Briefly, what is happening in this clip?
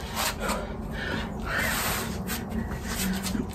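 A man breathing hard during burpees.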